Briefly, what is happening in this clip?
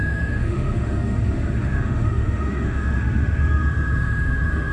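Helicopter turbine engine running, heard from inside the cockpit: a loud low rumble under a steady whine.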